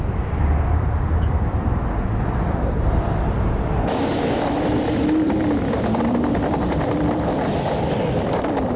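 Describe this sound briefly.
Outdoor street noise, steady rumble and hiss with passing traffic, while a manual wheelchair rolls along the footpath and road.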